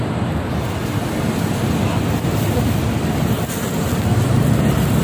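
Steady city street traffic noise mixed with wind rumbling on the phone's microphone.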